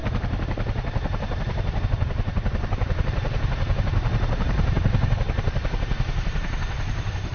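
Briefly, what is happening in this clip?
Boeing Chinook tandem-rotor, twin-turbine helicopter at close range: fast, heavy beating of its two rotors with a steady high turbine whine, as it hovers low.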